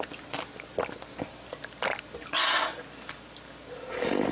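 Close-miked eating sounds: a person chewing and biting food, with three louder noisy stretches, near the start, about two seconds in and near the end, and short sharp mouth clicks between them.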